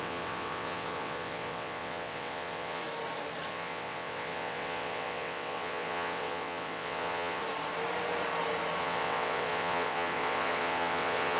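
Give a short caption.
Loaded diesel cargo truck labouring up a steep grade, its engine running steadily under heavy load and growing louder as it approaches.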